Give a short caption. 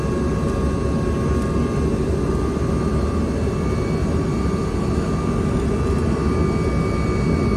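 Cabin noise inside a CRJ-200 regional jet on approach: a steady low rush of airflow and engine noise with a few steady high whines from its rear-mounted GE CF34 turbofans.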